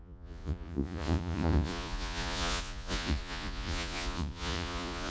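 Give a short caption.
Packing material rustling and crinkling as items are unwrapped and handled, with a few light knocks early on.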